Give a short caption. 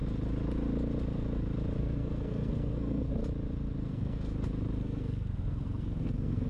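Dirt bike engine running under constantly changing throttle while riding a rough, rocky trail, heard from the rider's helmet, with occasional sharp knocks and clatter from the bike over rocks.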